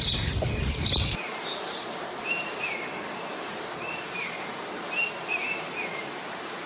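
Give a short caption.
Small backyard birds chirping, a string of short high calls repeated throughout.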